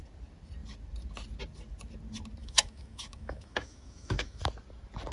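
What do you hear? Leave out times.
Socket wrench being worked on a timing-belt pulley bolt: light, irregular clicks and metal ticks.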